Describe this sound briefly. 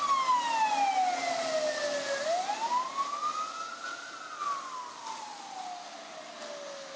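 Fire engine sirens on an emergency run.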